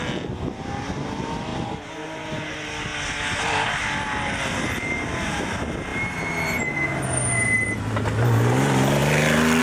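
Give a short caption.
Porsche 911 RS 3.0 rally car's air-cooled flat-six engine revving hard, its note repeatedly climbing as it pulls through the gears and dropping off between pulls. There are two abrupt breaks where one pass gives way to the next.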